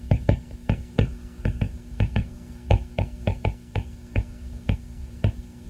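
A stylus tip tapping and clicking on a tablet's glass screen during handwriting: an irregular run of light clicks, about three or four a second.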